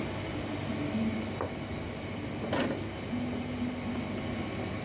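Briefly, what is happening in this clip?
A few sharp knocks on a bar counter, the later ones a large kitchen knife cutting through limes against it, over a steady low machine hum.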